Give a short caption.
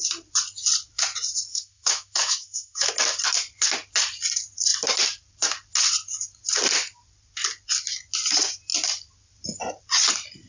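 Tarot cards being shuffled by hand: a quick, irregular run of papery snaps and rasps as the cards slide over one another.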